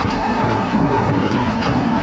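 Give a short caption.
Wind rushing over a handlebar-mounted camera's microphone and the bicycle's tyres running on the road while riding.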